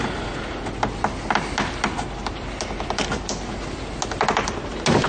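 Plastic push-pin trim clips on a B8.5 Audi A5/S5's upper plastic cover panel clicking and tapping as a metal pick pushes their centre pins down and the clips are lifted out. Irregular small sharp clicks, with one louder click near the end.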